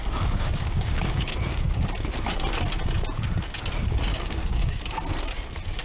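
Mountain bike riding fast down a dirt singletrack: a low rumble from the tyres on the ground, with irregular knocks and rattles from the bike over bumps and the brush close on both sides swishing against it.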